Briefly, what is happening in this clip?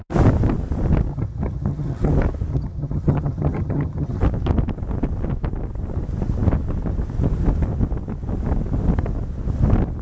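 Wind buffeting the microphone on a moving boat, with water rushing past as a rough low rumble.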